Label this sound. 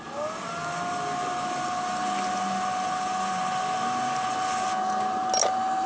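blower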